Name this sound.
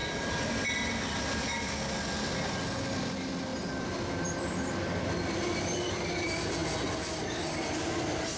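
passenger train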